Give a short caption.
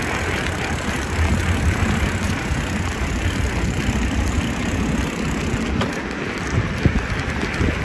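A bicycle being ridden, heard from a camera mounted on the bike: a steady rumble of tyres and riding noise with a few light clicks.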